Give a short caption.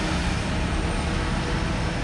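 City road traffic: the engines and tyres of passing vehicles as a dense, steady wash of noise.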